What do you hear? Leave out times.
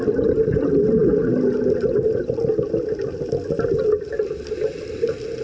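Underwater sound picked up by a dive camera: continuous low bubbling and rushing water, with hiss that comes and goes.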